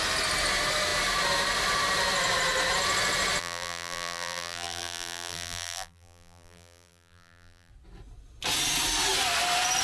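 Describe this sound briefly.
Cordless drill turning a 1 3/8-inch hole saw, cutting a faucet hole through a wooden countertop.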